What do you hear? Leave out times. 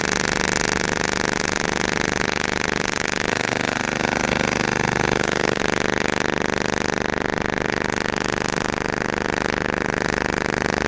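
AC TIG welding arc at 200 amps on aluminium, burning from a 3.2 mm green (pure) tungsten electrode with a balled tip. It makes a steady buzz with a hiss, the welder's AC frequency set to 50 Hz.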